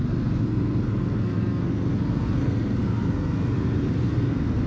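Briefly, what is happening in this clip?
Quad bike (ATV) engine running hard during off-road riding, its revs rising and falling.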